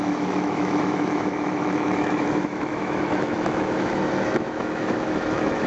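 Powerboat engines running steadily at high speed, a constant drone over rushing water and wind noise, with a single brief knock about four and a half seconds in.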